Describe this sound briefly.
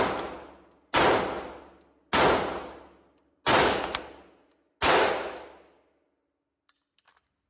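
Smith & Wesson MP-15 Sport II AR-15 rifle firing .223 55-grain FMJ rounds semi-automatically in an indoor range.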